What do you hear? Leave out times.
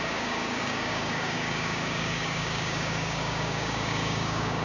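Board edger running at a steady pitch while a board is fed through and its edges are sawn off.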